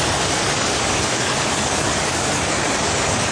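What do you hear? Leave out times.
Yōrō Falls waterfall: a loud, steady rush of falling water.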